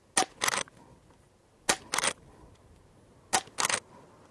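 Three shots from an Umarex Zelos .22 regulated PCP air rifle, about a second and a half apart, each a sharp crack followed a moment later by a second, duller burst of sound.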